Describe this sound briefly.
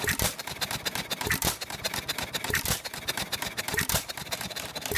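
Monarch single-cylinder antique stationary gas engine running.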